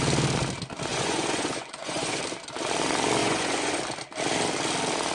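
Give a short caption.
A1 longarm quilting machine stitching freehand.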